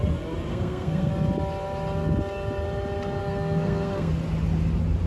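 Electric yacht winch running under load: a motor whine that rises as it spins up, holds steady, and stops about three and a half seconds in. Behind it are wind and sea noise and a low steady hum.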